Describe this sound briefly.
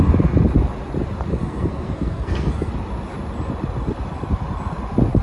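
Wind buffeting the microphone outdoors, a low rumble that surges in gusts.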